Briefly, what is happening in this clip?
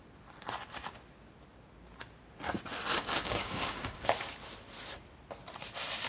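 Pages of a thick handmade junk journal of vintage paper and fabric being turned and handled by hand: irregular paper rustles and swishes, with sharp clicks here and there.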